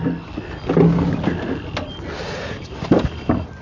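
Split firewood and pallet wood being moved by hand: a few separate wooden knocks and clatters about a second apart, with some scraping in between.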